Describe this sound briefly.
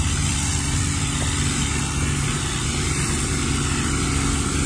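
Diesel engine of a Tata tipper truck running as it approaches on soft earth, labouring.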